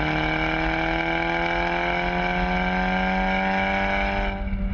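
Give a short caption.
VW Golf R's turbocharged four-cylinder engine through a Borla aftermarket exhaust, accelerating hard on track: the engine note climbs steadily, drops sharply several times as at gear changes.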